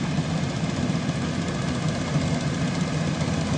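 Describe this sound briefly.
Yanmar rice combine harvesters' diesel engines running steadily under load as they cut, growing louder as the nearer machine comes close.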